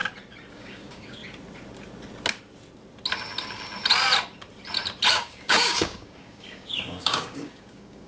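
Electric hand drill run in several short bursts of a second or less, its motor whining briefly each time, with clicks of handling between them.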